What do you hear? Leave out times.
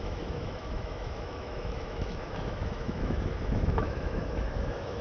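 Onewheel electric board rolling along a paved trail, with heavy wind rumble on the microphone and a faint steady whine underneath.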